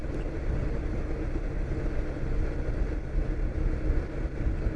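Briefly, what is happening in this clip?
Yamaha motorcycle engine running steadily at cruising speed, with wind rushing over the microphone.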